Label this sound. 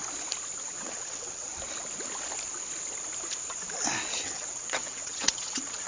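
kayak paddle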